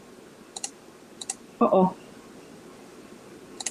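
Light clicks of a computer mouse, three times over a few seconds, each a quick double tick of button press and release.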